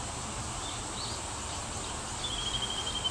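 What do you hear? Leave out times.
Outdoor-type ambience.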